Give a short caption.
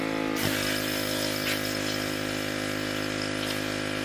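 Pressure washer running steadily, its motor and pump humming under the hiss of the water spray.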